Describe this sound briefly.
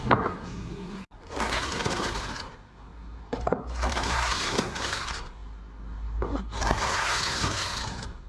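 Bridge City block plane shaving a strip of jarrah down to thickness, in a series of strokes.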